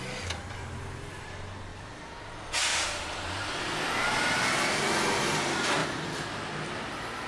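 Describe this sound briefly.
Street traffic.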